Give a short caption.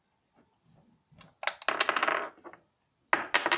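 Small metal Power Coins clinking and clattering together in the hand: a few separate clicks.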